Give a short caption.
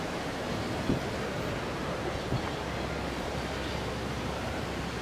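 Steady rushing outdoor ambient noise.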